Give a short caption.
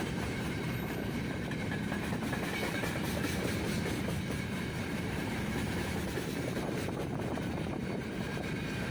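Freight train's open gondola wagons rolling past close by: a steady rumble and clatter of steel wheels on the rails.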